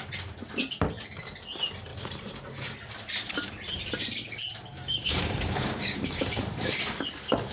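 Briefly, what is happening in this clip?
Java sparrows in an aviary fluttering and flapping their wings, with short high chirps and rustling.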